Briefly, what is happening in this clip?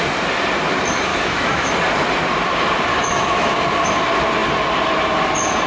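81-722 'Yubileyny' metro train moving through the station: wheels rumbling on the rails under an electric whine from its traction drive.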